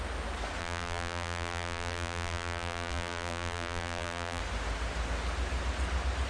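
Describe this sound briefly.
Creek water running steadily over rocks.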